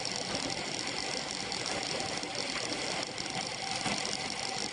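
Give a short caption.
Road bike's Dura-Ace drivetrain and tyres in motion, picked up through a handlebar-mounted camera: a steady mechanical whir with a held tone and a rushing noise, broken by occasional short knocks and rattles.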